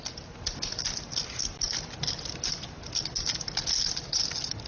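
Poker chips clicking against each other as they are handled at the table: a dense, irregular run of small sharp clicks.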